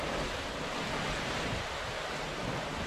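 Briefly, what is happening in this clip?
Ocean surf washing and breaking against rocky lava cliffs in a steady wash, with wind buffeting the microphone.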